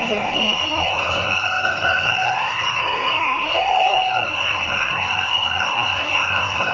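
Siren wails over a steady crowd din: several long rising-and-falling glides at different pitches, then a fast yelping wail of about two cycles a second through the second half.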